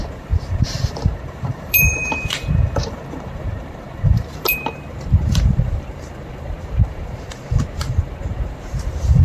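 Two notes struck on the metal bars of a child's toy xylophone, a few seconds apart, each ringing briefly, the first longer. Soft low thumps and knocks from a baby moving about on a foam play mat run underneath.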